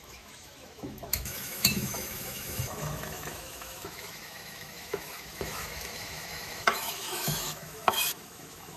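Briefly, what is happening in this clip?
Home-cooking sounds: a steady sizzling hiss of food cooking in a saucepan, with a spoon stirring and scattered clicks and knocks of utensils.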